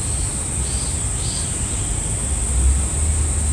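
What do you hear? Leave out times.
Steady high insect buzzing.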